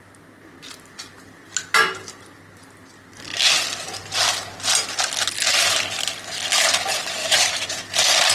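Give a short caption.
Spring cabbage leaves dropped into a stainless steel pot and pressed down with wooden chopsticks: a run of crisp crunching and rustling.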